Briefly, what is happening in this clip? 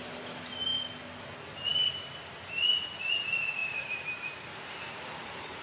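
Outdoor nature ambience with a bird calling.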